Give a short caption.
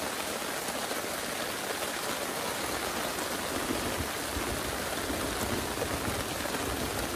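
Heavy rain falling steadily, with rolling thunder.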